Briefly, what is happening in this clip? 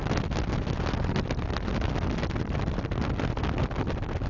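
Cruiser motorcycle engine running while riding along the road, with wind on the microphone.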